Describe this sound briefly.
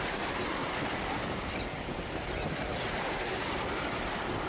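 Ocean surf breaking on a sandy beach.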